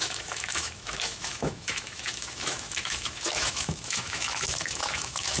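Hands kneading soft, wet scalded cassava-starch dough in a metal bowl: faint, irregular squishes and small knocks against the bowl.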